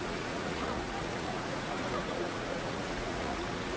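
Water pouring and splashing steadily into live-seafood tanks from their circulation pipes, with a low steady hum underneath.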